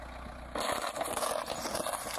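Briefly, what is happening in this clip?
Van tyres rolling over a row of plastic wall clocks, crushing their frames and glass fronts with a dense run of crunching and cracking, over the van's running engine.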